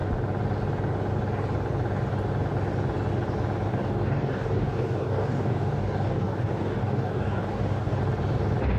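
Steady low background noise with a faint hum and no speech. Near the end comes one short, muffled burst of noise on the microphone.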